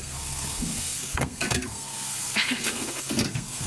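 Handling noise from the camera rig: a few short clicks and knocks over a low rumble.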